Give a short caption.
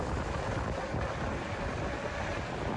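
Wind buffeting the microphone and road noise while riding an electric-converted Vespa scooter in traffic, with a few short rising whines along the way.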